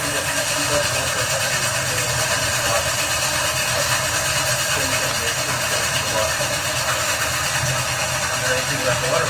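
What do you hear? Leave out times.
Steady running noise of a reconstructed Roman water-wheel-powered marble saw, its saw frame driven back and forth just above the marble block and not cutting it. Faint voices can be heard in the background now and then.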